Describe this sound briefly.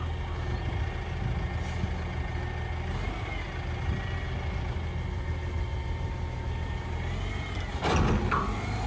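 Mack MRU front-loader garbage truck with a Heil Odyssey body running.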